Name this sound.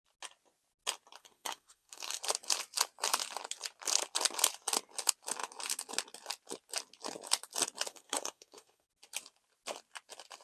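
plastic bag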